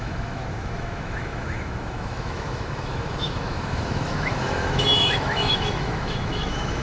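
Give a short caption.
Motorcycle riding slowly in city traffic: a steady low engine and road rumble with a wash of street noise.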